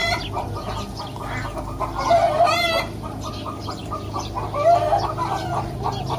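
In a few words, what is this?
rooster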